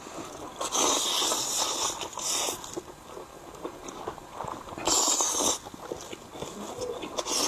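A man slurping fried noodles in a dark sauce, with several long, loud sucking slurps and wet chewing in between.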